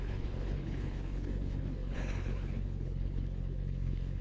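Sport motorcycle engine running at steady revs, heard from the rider's helmet camera. There is a short rush of hiss about two seconds in.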